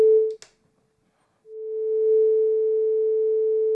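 Frap Tools BRENSO analog oscillator playing a steady single-pitch tone through the mixer as its patch cable is plugged in. It cuts off with a click about half a second in, then swells back in and holds.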